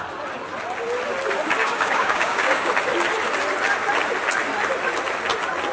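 Audience applauding, many hands clapping densely with a few voices mixed in.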